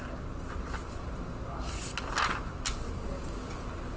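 Classroom room noise: a steady low hum, with two short clicks and a brief rustle a little over two seconds in.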